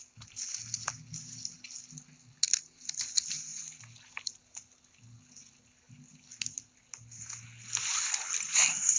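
Rustling of grass and handling knocks as a phone is carried through swamp grass, with a louder, longer rustle about seven and a half seconds in.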